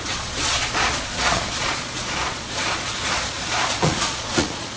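Cooking at a skillet of sautéing ground chicken: rhythmic rasping strokes, about two a second, that stop about four seconds in, then two dull knocks.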